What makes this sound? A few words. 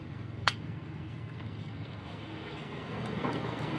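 vehicle engine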